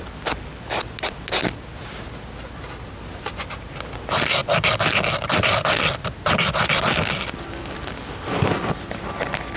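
Steel striker scraped hard down a ferrocerium rod to throw sparks onto frayed jute-twine tinder: a few sharp scrapes, then a long run of rapid strokes about three and a half seconds in, and a few fainter ones near the end.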